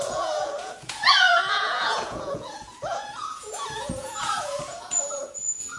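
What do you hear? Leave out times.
Several cocker spaniel puppies whimpering and whining over one another, hungry for their breakfast.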